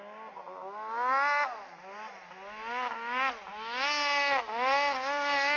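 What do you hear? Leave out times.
Turbocharged Polaris 800 Dragon snowmobile's two-stroke engine revving hard as the throttle is worked, its pitch rising and falling again and again.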